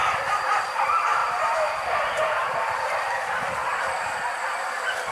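Hunting dogs barking and yelping at a distance during a wild-boar chase, with the tail of a loud drawn-out call at the very start.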